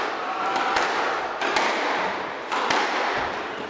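Squash ball struck by rackets and smacking off the court walls during a rally: sharp cracks, about four in three seconds, each ringing on in the hard-walled court.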